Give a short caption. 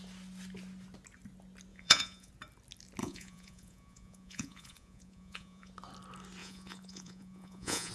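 Toddler eating pasta by hand: soft wet chewing and mouth sounds.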